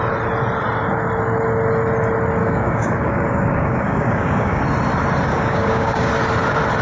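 Steady road traffic noise from vehicles crossing the highway bridge overhead, a continuous hiss with a steady low hum through it.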